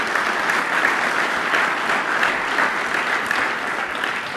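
Audience applauding: dense clapping from a large crowd, easing off a little near the end.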